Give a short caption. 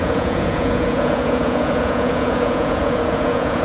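Class 91 electric locomotives standing at the platform with their equipment running, a steady hum carrying a low droning tone.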